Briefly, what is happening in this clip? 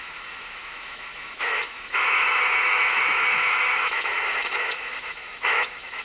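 Static hissing from the small speaker of a kit-built AM/FM radio as its tuning dial is turned on the AM band.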